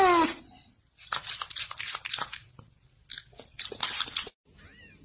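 Domestic cat's meow, falling in pitch as it ends about half a second in. It is followed by two runs of soft crunching clicks over the next few seconds, and a faint short high chirp near the end.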